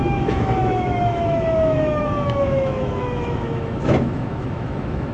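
Mitsubishi GTO-VVVF inverter and traction motors of an Osaka Metro 66 series train whining in a steady falling tone as the train slows under braking, over the rumble of the running train. A brief knock comes about three and a half seconds in, as the whine fades.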